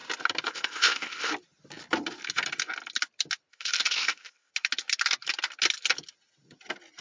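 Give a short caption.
Plastic-and-cardboard action-figure packaging being worked open by hand.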